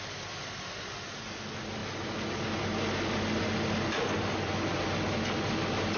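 1947 Ford half-ton pickup's flathead V8 idling steadily, getting a little louder about one and a half seconds in, with a few light clicks in the second half.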